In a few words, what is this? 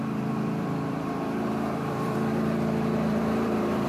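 riding mower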